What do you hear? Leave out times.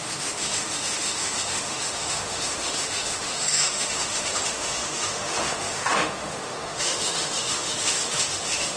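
A Japanese nata (brush knife) blade being stroked back and forth on a whetstone: a repeated scraping rasp of steel on stone.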